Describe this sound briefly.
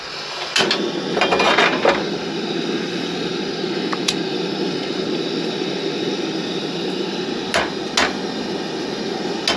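Eggs frying in a nonstick pan on a gas camp stove.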